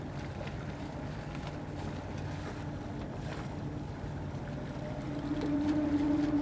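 Boat engines running at low speed, a steady hum. About four and a half seconds in, a louder engine tone swells in as the pilot boat manoeuvres close alongside.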